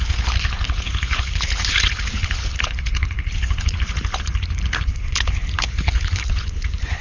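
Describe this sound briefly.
Shallow water sloshing, splashing and trickling in irregular strokes, as when water is scooped and strained by hand.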